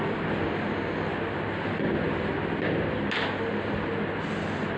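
Three dull knocks about two to three and a half seconds in, the middle one the loudest, as a person shifts onto his knees on a thin mat over a tiled floor, over a steady background hiss.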